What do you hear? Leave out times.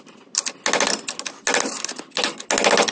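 Four or five short bursts of rapid metallic clicking from a hand tool working the spindle nut on a K5 Blazer's front wheel hub.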